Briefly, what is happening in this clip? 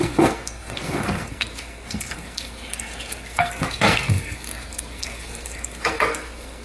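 Batter-coated green-bean bundles frying in oil in a skillet, a soft steady sizzle.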